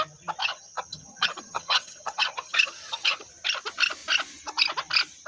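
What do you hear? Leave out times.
Chukar partridge calling.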